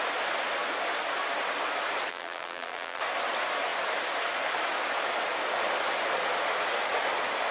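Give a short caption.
River water rushing steadily, with a steady high-pitched buzz above it.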